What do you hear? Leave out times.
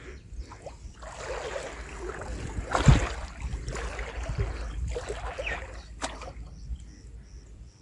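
Low wind rumble on the microphone.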